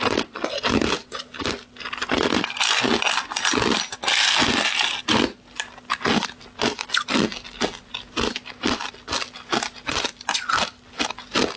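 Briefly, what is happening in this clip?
Hard ice cubes crunched and chewed, close-miked: a dense, irregular run of sharp cracks and crunches with short pauses between mouthfuls.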